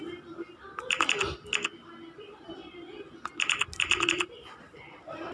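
Key-press clicks from a phone's on-screen keyboard as a message is typed: a quick run of about four taps, then after a pause a faster run of about six or seven.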